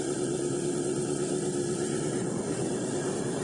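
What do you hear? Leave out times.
Honda sport motorcycle's engine running at cruising speed, with wind rushing over the microphone.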